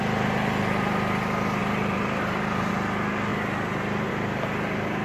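Generator engine running steadily at a constant pitch.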